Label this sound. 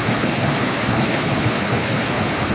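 ambient noise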